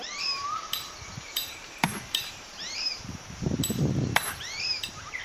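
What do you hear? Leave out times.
Hammer blows on rock.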